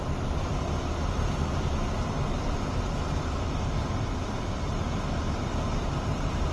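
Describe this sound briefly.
Steady low rumble of a 26 ft box truck driving through a road tunnel, heard from inside the cab: engine and tyre noise, strongest in the low end and even throughout.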